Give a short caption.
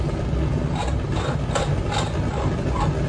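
Steady low rush of a freshly lit Bunsen burner's natural-gas flame together with the fume hood's ventilation, with a few light taps as the striker is set down and the burner is handled.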